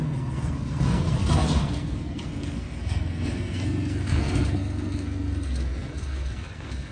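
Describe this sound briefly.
Maruti Suzuki Swift Dzire driving, heard first from inside the cabin as a loud, steady low engine and road rumble.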